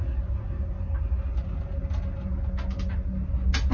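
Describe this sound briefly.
Old one-speed traction elevator heard from inside the car.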